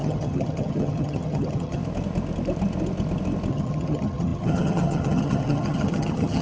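Small dinghy outboard motor running slowly at low throttle, with a steady low hum and fine rapid ticking. It picks up a little, slightly louder, about four and a half seconds in.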